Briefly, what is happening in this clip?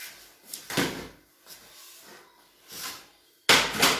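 Kitchen clatter as a worktop is cleared: a string of separate knocks and bumps of dishes and cupboard doors or drawers.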